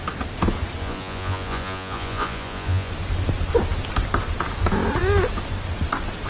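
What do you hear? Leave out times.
Eight-day-old kittens mewing while they nurse.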